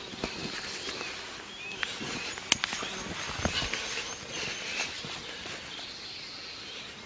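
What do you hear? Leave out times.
A fly buzzing around a freshly killed deer carcass, the hum coming and going as it flies near and away. Sharp clicks and rustles come from the knife work as the carcass is cut open for gutting.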